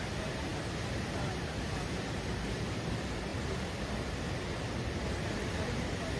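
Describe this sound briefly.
Beas river in full flood: a steady, loud roar of rushing, churning water. Faint voices come through here and there.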